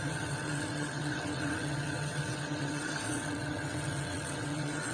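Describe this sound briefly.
Electric motor of a lapidary wheel running steadily with a hum while a quartz cabochon on a dop stick is worked against the spinning wheel.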